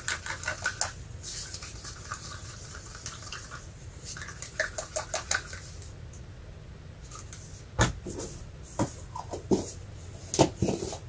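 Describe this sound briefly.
Wooden craft stick stirring metallic acrylic paint in a cup: faint, rapid scraping and ticking of the stick against the cup, in two spells.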